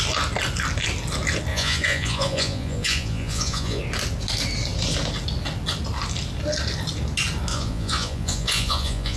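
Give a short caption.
Close-up eating sounds: crisp bites and chewing of dried fried salted fish, rice and raw greens.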